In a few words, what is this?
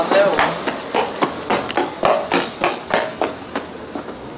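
footsteps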